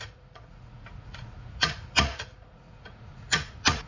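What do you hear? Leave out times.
Hammer blows on a chisel against a stuck bolt head, cutting notches to get a grip on it: sharp metallic strikes with a short ring, coming at irregular intervals, some in quick pairs.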